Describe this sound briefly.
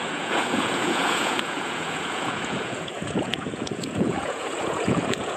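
Water rushing down an open body slide and splashing into the pool, a steady wash of noise.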